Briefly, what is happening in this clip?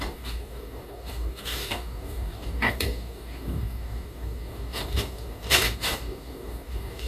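Kittens wrestling on a fleece blanket: a handful of brief rustles and scratches of paws and claws on the fabric.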